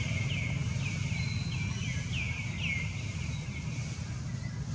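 Animal calling: a quick series of short, high chirps, each dropping in pitch, about two or three a second, that stop about three seconds in. Under them runs a steady low background rumble.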